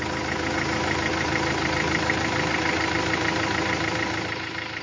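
Engine idling steadily with a fast, regular ticking, fading out near the end.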